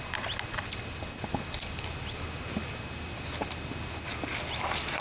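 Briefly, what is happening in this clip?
Dry grass stems rustling and scraping against the camera as it is moved through them, with scattered clicks.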